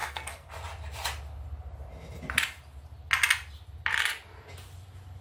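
Board game components set down on a tabletop: a few light, separate taps and clicks, the sharpest about two, three and three and a half seconds in.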